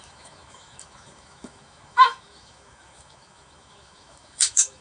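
Two sharp clicks a fraction of a second apart, from a dog-training clicker marking the dog's paw, followed near the end by a short rustle as a hand goes into a treat pouch. About one and a half seconds in there is a single short, high-pitched squeak, as loud as the clicks.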